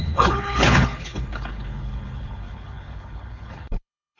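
Low rumble of a car heard from inside the cabin, with a brief loud pitched sound that drops and then holds, peaking about a second in. It cuts off abruptly near the end.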